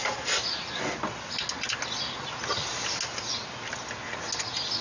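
Scattered light clicks and taps at irregular intervals as hands handle a carburetor and its fittings on a Chevy 4.3 engine.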